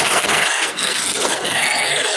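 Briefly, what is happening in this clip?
A round sanding pad rubbed by hand back and forth along a steel kitchen knife blade in quick strokes, sanding the blade.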